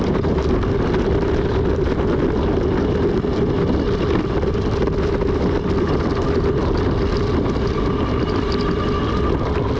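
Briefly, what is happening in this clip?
Steady rush of wind on the microphone mixed with the rolling tyre noise of a mountain bike descending at speed.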